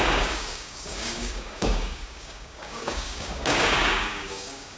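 Bodies landing on a padded mat in aikido throws and breakfalls: three heavy thuds about two seconds apart. The first and last are followed by about a second of noisy tail, and the middle one is short and sharp.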